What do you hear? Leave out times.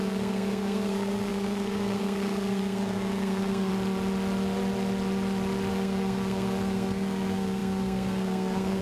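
Quadcopter drone's motors and propellers humming steadily from the drone's own microphone.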